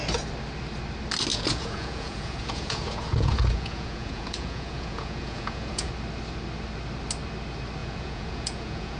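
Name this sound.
fence charger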